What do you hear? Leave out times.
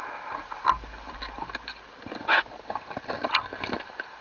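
Underwater recording.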